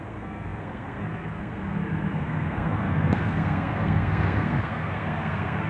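A motor vehicle's engine running with a low, steady hum that grows louder toward the middle, and one sharp click about three seconds in.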